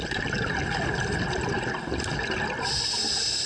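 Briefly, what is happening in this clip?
Scuba diver breathing through a regulator underwater.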